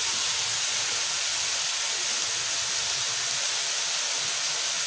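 Chopped cabbage, carrot and capsicum sizzling in hot oil in a metal karahi over high heat: a steady, even hiss.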